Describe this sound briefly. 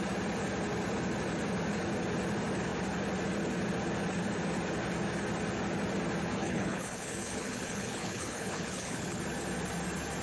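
Sawmill saw running loud and steady while cutting a teak log.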